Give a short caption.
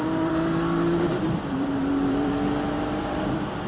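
Tuned Porsche racing car's engine heard from inside the cabin at speed on a race track. Its pitch climbs and falls over and over through acceleration, gear changes and braking into corners.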